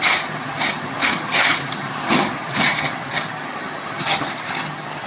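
Loose plastic Lego bricks clicking and clattering as pieces are picked out and handled, a string of short irregular clicks.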